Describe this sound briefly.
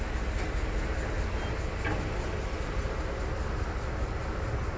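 Steady low rumble and noise of a ferry boat's engine running.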